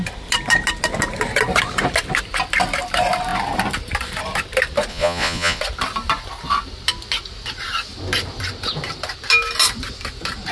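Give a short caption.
Raw eggs being beaten with a metal spoon in a metal bowl.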